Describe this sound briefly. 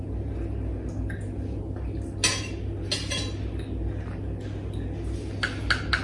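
Someone eating noodles: a spoon and fork clinking and scraping against a ceramic bowl and plate, with a few brief slurps, over a steady low hum.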